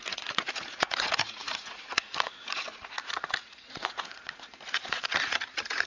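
Hard plastic fishing-lure box being opened and handled: a quick run of sharp plastic clicks and rustles that thins out near the end, with one last click.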